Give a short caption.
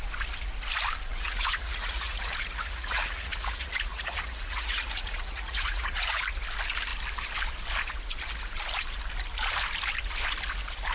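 Water trickling and bubbling, with many irregular splashy spurts over a steady low hum.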